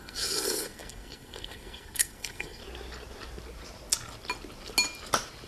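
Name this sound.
eating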